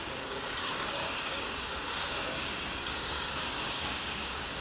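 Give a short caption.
Freight train of coal hopper cars rolling past at close range: steady, loud noise of steel wheels on the rails.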